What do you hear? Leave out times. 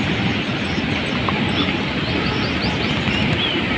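Outdoor ambience: a steady hiss of background noise with many small birds chirping faintly throughout.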